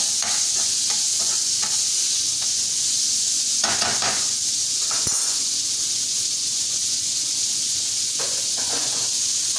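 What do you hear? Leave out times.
Strips of marinated chicken sizzling steadily in oil in a non-stick frying pan.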